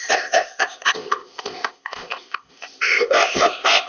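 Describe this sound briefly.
A teenage boy laughing hard in rapid bursts, in several fits with short breaks between them.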